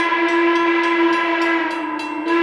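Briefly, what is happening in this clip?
Steam locomotive whistle of C&O-built 2-6-6-2 Mallet #1309, blown in long steady blasts for a grade crossing as the engine approaches.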